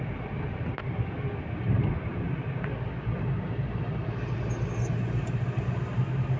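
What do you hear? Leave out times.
Inside a moving car's cabin at highway speed: a steady low rumble of engine and tyre noise, with a couple of light clicks.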